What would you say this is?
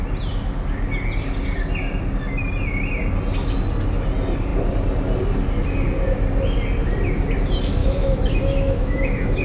Soundscapes > Urban
Morning urban noise, birds, bells on a small city square
Recorded with Sony ICD-SX1000 at 5AM